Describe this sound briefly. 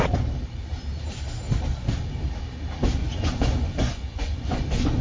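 Passenger train coaches running along the track, wheels clattering over rail joints under a steady rush of track and wind noise.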